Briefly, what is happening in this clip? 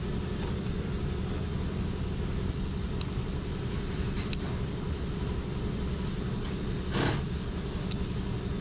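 Air compressor running steadily in the background with a low, even hum, while hands work a rubber intake hose off an engine with scattered light clicks and knocks.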